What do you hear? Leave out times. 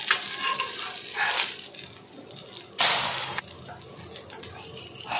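Egg-soaked bread slices frying on a hot greased cast-iron dosa tawa.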